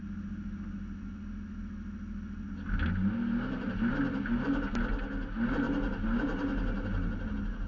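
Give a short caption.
Toyota Chaser JZX100's straight-six engine running steadily.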